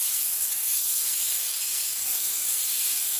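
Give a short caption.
Angle grinder sharpening the cutting edge of a steel lawnmower blade clamped in a vise: a steady, high hiss of metal against the grinding disc.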